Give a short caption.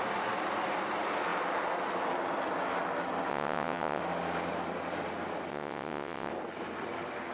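Airbus H225 Super Puma twin-turbine helicopter flying low overhead.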